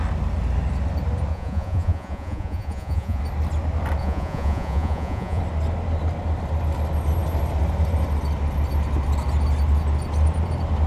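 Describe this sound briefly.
Heavy diesel earthmoving machinery running with a deep, steady rumble, with a few faint knocks.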